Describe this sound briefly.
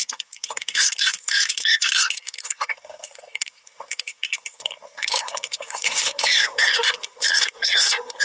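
Metal spoon stirring a flour-and-water batter in a ceramic bowl, scraping and squeaking against the bowl in quick repeated strokes.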